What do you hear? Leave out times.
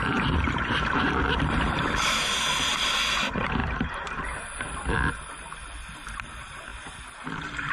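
A scuba diver breathing underwater through a regulator.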